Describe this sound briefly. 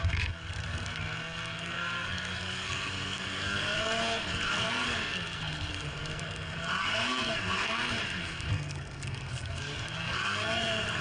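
Snowmobile engine running under way, its pitch rising and falling again and again as the throttle is opened and eased off.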